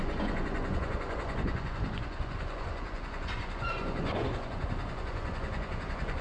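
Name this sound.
tow truck engine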